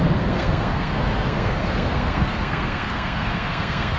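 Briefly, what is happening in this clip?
Wind buffeting the microphone, an uneven low rumble, over a steady background hiss of surf and street.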